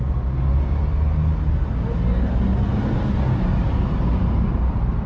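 Steady low rumble of a motor vehicle engine running, with a continuous hum and general street traffic noise.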